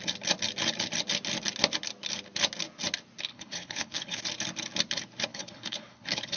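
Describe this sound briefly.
Metal lock pick scraping and clicking against the pins inside a five-pin euro cylinder lock, a rapid, uneven run of small clicks as the pins are worked.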